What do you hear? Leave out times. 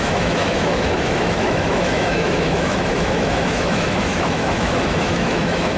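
Empty coal hopper cars of a freight train rolling past, a steady loud rumble of steel wheels on rail with a continuous clicking clatter from the wheels and cars.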